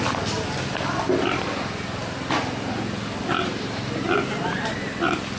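Domestic pig grunting: short, separate grunts, about half a dozen spread over the few seconds.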